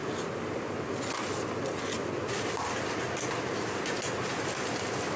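Commercial kitchen sounds: a steady hum of ventilation with scattered knocks and clatters of utensils and pans. The loudest is a short clatter near the end.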